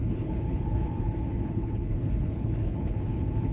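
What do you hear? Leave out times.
Steady engine drone and tyre noise of a vehicle cruising at constant speed on paved road, with a thin steady whine above it.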